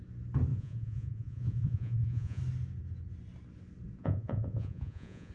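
Wooden rocking chair being handled and shifted: a sharp wooden knock about half a second in and another about four seconds in, with soft rubbing between them, over a steady low hum.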